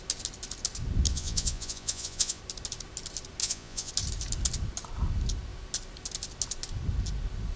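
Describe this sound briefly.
Typing on a computer keyboard.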